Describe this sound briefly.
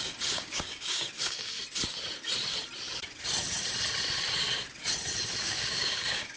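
Turning tool cutting into a block of wood spinning on a lathe: a steady hissing scrape with rattly chatter, broken by many brief gaps.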